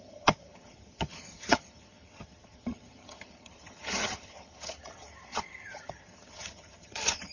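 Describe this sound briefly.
A machete blade striking and prying into a coconut's husk, and the coarse fibrous husk being ripped and torn away by hand: irregular sharp knocks mixed with short rasping, tearing sounds.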